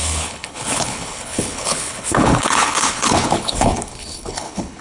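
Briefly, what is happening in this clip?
Boxed turntable in plastic wrap and foam end caps sliding out of its cardboard carton: plastic film crinkling and foam and cardboard scraping against each other.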